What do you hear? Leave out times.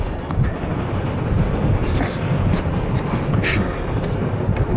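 Rustling and bumping of clothing against a body-worn camera's microphone during a climb, over an uneven low rumble with scattered knocks.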